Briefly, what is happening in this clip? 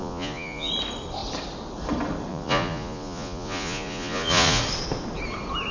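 Small birds chirping in short repeated calls over quiet outdoor ambience. A few sharp knocks break in.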